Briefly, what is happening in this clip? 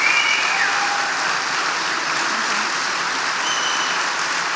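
Large audience clapping steadily in sustained applause.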